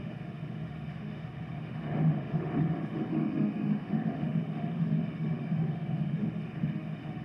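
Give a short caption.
Thunderstorm recording played back over a speaker.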